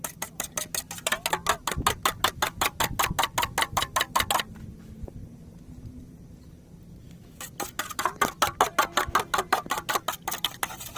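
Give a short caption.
Table knife beating eggs in a stainless steel bowl.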